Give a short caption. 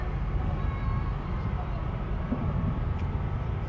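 Steady low rumble of outdoor background noise.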